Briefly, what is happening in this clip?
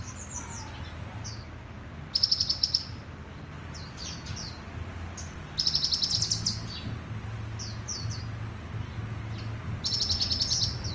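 Caged sunbirds calling.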